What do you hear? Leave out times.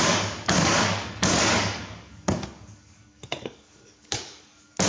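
Club hammer striking a steel disc to drive a new rear axle bearing into its bore in a tractor axle housing.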